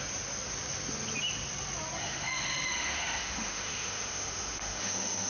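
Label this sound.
bird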